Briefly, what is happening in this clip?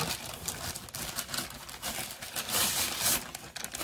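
Packaging crinkling and tearing as a package holding powdered tapioca starch is opened and handled.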